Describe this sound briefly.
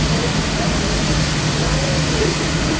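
Stationary R class steam locomotive venting steam.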